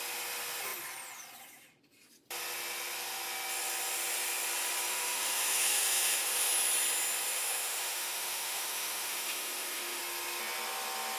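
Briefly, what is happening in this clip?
Band saw running and cutting into a wooden board: a steady motor hum under the hiss and rasp of the blade in the wood.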